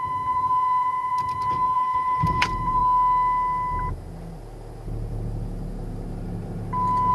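The Chrysler 300C's OM642 3.0 V6 turbodiesel is started with the key: there is a sudden catch about a third of the way in, then a steady low idle rumble. A steady high beep sounds over it, stops about halfway through and comes back near the end.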